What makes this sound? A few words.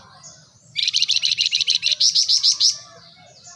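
songbird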